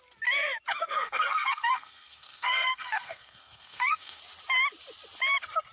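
A run of short, high animal calls, about a dozen, each rising and falling in pitch. Several overlap in the first two seconds, then they come singly at intervals of about half a second to a second.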